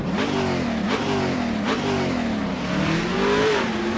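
Car engine accelerating hard through the gears. Its pitch climbs and drops back sharply at each of several shifts, then climbs more slowly near the end.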